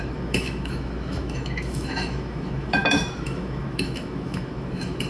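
Metal fork clinking and scraping against a ceramic plate while twirling fettuccine, a few separate clinks with the loudest cluster about three seconds in.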